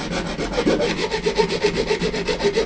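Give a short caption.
Repeated rasping strokes of a hand tool working a PVC pipe.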